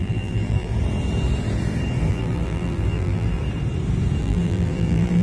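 Steady low engine rumble of a motor vehicle, growing a little louder near the end, with a faint thin high whine in the first half.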